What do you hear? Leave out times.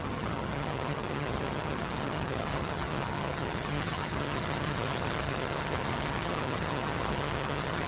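Waterfall.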